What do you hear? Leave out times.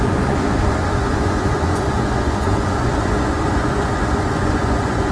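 Steady rushing fan noise at an even level, with a faint steady tone on top and no distinct events.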